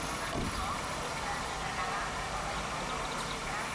Dobšinského, Bratislava, Slovensko - Spring ambiance near the train station